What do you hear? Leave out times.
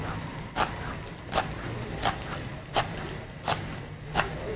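Kitchen knife chopping fresh coriander on a cutting board.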